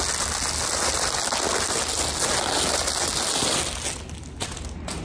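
Packaging crinkling and rustling as items are unwrapped and handled by hand. The rustling dies down about three and a half seconds in, leaving a few faint clicks.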